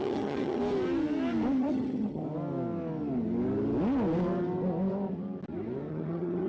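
Two sportbike engines revving hard together for rear-tire burnouts, their pitch swooping up and down repeatedly as the throttles are worked, dropping low twice and climbing back.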